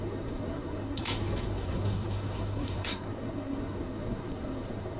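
Electric desoldering gun's vacuum pump sucking molten solder out of a circuit board's through-holes: a hiss of suction starts about a second in and cuts off two seconds later, over a steady low hum.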